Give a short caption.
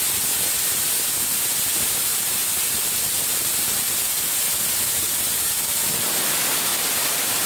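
Spark-gap Tesla coil firing, its arcs making a loud, even crackling hiss.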